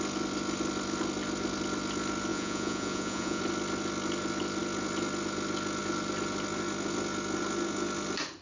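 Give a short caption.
Gaggia Selector Deluxe espresso machine's pump running steadily, pushing water through the group head and degreasing-tablet-treated basket and pouring it into a glass, flushing out the degreaser.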